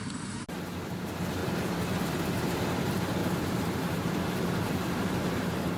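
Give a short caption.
Rice combine harvester's engine and cutting machinery running steadily as it harvests, a continuous drone.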